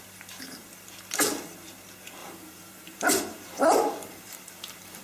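Australian Kelpie puppies, 19 days old, at play giving three short barks: one about one and a half seconds in, then two close together near the end, the last the loudest.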